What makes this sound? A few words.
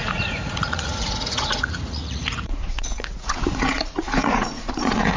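grazing horses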